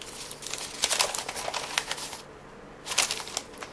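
Paper and foam packaging rustling and crinkling as hands handle a paper slip and grip the engine in its foam insert. The rustling comes in two spells, a longer one from about a second in and a shorter one about three seconds in.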